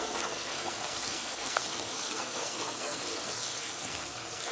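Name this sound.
frying food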